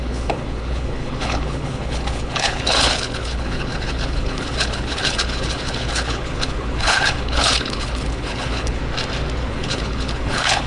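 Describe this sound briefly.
Handheld topping shakers rattling in a few short bursts as crumbs and pieces are shaken out.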